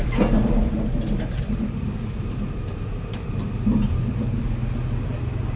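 Kone MonoSpace machine-room-less traction lift travelling down, heard from inside the car as a steady low rumble and hum, with a sharp click near the start and a few faint ticks.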